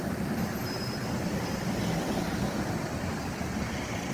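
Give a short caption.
Street traffic noise with a Stagecoach single-deck bus's engine running as it moves off.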